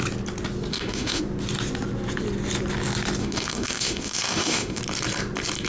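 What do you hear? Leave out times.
Foil trading-card packs crinkling and tearing as they are opened, in irregular bursts throughout, over a faint steady low hum.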